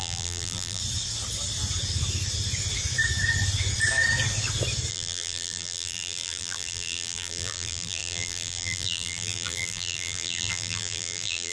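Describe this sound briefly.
Outdoor ambience of insects chirping.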